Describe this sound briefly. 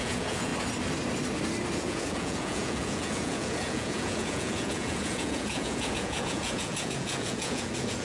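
Freight cars rolling past at close range: steel wheels clicking over rail joints over a steady rumble and rattle of the passing train.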